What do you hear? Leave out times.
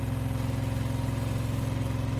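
Royal Enfield Bullet 350's single-cylinder four-stroke engine idling with separate firing beats.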